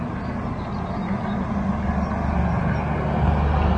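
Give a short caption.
A motor vehicle driving past on the road.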